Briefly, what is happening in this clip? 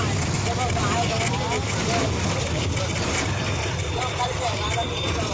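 Steady low rumble of a moving vehicle's engine and road noise heard from inside the vehicle, with indistinct voices over it.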